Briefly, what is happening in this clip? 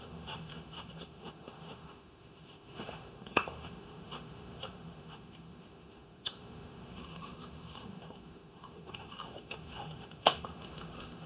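A person biting into and chewing crispy fried chicken wings: faint crunching and chewing, with a few sharper crunching clicks now and then.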